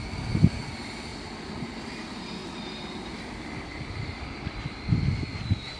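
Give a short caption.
Large agricultural spray drone in flight, its rotors giving a steady drone with a thin high motor whine.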